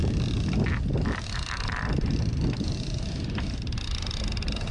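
Steady low rumble of wind and water around an open boat at sea, with a few short clicks and rattles.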